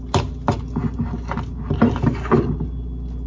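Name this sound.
kitchen utensil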